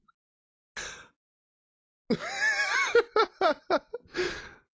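A man laughing hard. There is a sharp breath about a second in, then a long burst of laughter that breaks into several quick ha-ha pulses and ends on a breathy exhale.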